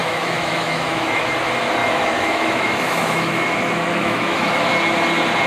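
A steady machine hum, with a thin high whine held over it and low tones beneath, unchanging throughout.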